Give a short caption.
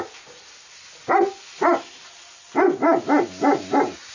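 German Shepherd dog barking in quick runs: about six barks, two single barks, another six.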